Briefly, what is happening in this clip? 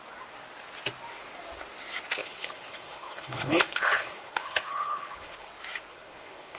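Trading cards being slid and flipped one by one in gloved hands: faint rustling with a few soft clicks of card edges.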